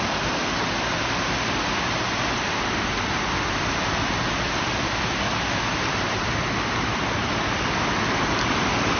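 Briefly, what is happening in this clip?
Surf washing up on a sandy beach, a steady hiss of water over sand.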